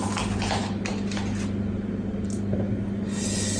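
Plastic packaging crinkling and rustling as a small camera attachment is unwrapped by hand: a few short crackles in the first second and a half, then a brief hissing rustle near the end. A steady low hum runs underneath.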